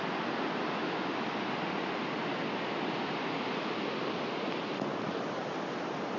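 Steady rushing of a fast mountain river's whitewater rapids in the gorge below. One short click about four and a half seconds in.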